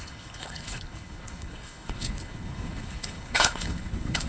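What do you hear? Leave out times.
Wind rumbling on the microphone.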